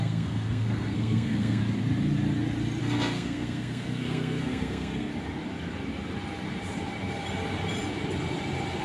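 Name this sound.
traffic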